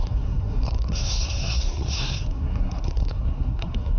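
A fishing reel whirring in several short stretches, the longest lasting over a second, as a big hooked fish is fought on the line. A steady low rumble runs underneath.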